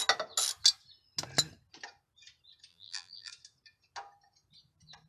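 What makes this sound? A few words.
ratchet wrench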